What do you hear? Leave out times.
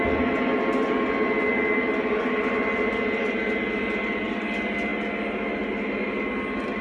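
Lionel O-gauge Norfolk Southern Dash 9 model diesel locomotive and freight cars running on three-rail track: a steady mechanical rumble with a high whine. It slowly fades as the train moves away around the layout.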